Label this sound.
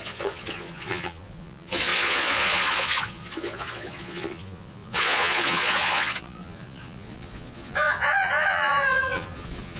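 water, rooster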